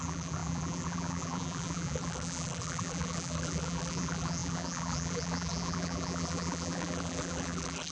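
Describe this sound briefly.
Outdoor background noise.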